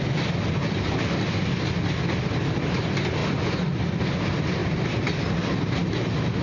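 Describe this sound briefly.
Passenger train running at speed, heard from inside the coach at an open barred window: a steady, loud rumble of wheels on the rails, with faint clicks now and then.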